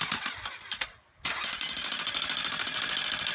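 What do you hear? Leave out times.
Corded electric jackhammer running, hammering rapidly into packed gravel and dirt ground in three runs.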